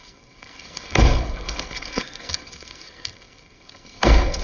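Gränsfors Bruk Small Splitting Axe chopping into the trunk of a standing dead tree: two strikes about three seconds apart, the first a little over a second in, each with a short decaying tail.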